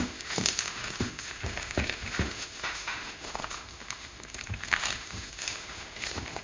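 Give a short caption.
Slime being kneaded and stretched by hand with floam beads and sprinkles mixed in: a dense, irregular run of crackling, popping and squishing, with a few louder sharp pops.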